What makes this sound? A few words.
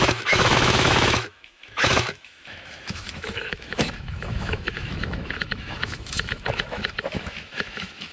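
airsoft gun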